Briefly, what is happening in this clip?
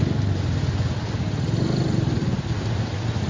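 Small motorcycle engine of a tricycle running steadily while wading through street flood water, with water sloshing and splashing around the wheels.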